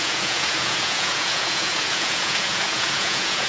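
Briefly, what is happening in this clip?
Steady rushing and splashing of a thin, low-flow waterfall falling about 15 m into a rock pool.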